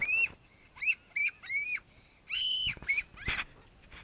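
A young child's high-pitched squealing laughter: a run of short shrieks, with one held longer about halfway through.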